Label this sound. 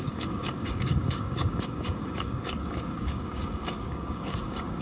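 scraping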